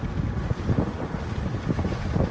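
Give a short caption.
Road and wind noise inside a moving vehicle: a steady low rumble with gusty wind buffeting on the phone microphone.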